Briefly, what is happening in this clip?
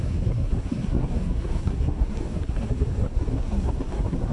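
Strong wind buffeting the microphone as a steady low rumble with gusty flutter, with waves on the lake beneath it.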